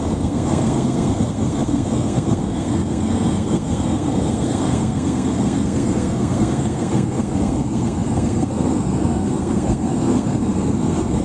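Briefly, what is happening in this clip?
Steady, low propeller-aircraft engine drone heard inside the passenger cabin of a small commuter plane on its approach to land.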